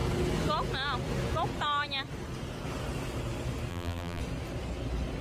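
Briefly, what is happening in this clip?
Electric motor of a Kitagawa bench drill press running with a steady low hum, smooth and quiet.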